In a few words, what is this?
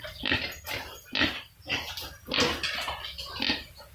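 pig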